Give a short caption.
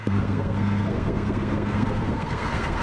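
Car cruising at steady highway speed: a steady low engine drone with tyre and wind noise.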